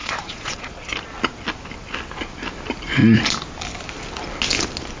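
Crunching and chewing of a crispy breaded fried chicken wing being bitten into and eaten: a string of small crackling crunches, with a brief hum from the eater about three seconds in.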